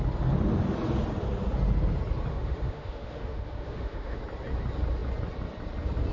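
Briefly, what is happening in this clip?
Heavy truck engines rumbling.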